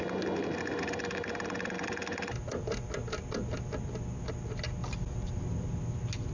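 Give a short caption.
Scattered metallic clicks and taps of hand tools on the starter solenoid's terminal nuts.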